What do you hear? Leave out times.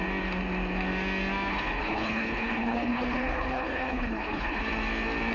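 Race-prepared VW Golf GTI's four-cylinder engine revving in several quick rises and falls.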